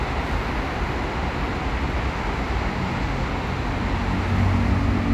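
Steady road-traffic rumble, with a deeper engine hum growing louder near the end.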